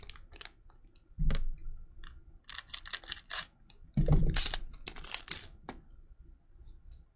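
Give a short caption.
Weiss Schwarz booster pack wrapper and trading cards being handled.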